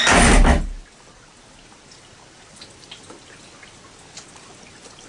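A door slams shut with a single heavy bang just after the start. It is followed by a faint hiss with a few scattered soft ticks.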